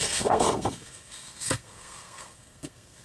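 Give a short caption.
Sheets of patterned paper being shuffled, slid and laid down one on another: several brief rustles and swishes, with a few sharp ticks in between.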